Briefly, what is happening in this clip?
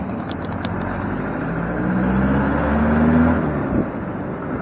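Road and traffic noise from the open back of a moving small pickup truck: a steady rush of tyre and wind noise with engine sound underneath.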